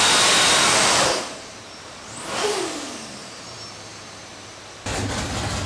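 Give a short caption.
Twin-TorqStorm-supercharged 427 Windsor small-block Ford V8 making a full-throttle dyno pull.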